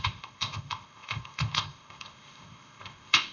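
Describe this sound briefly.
Hand ratcheting wrench clicking in quick runs with short pauses between them, as a nut is turned on a rear sway bar link bolt.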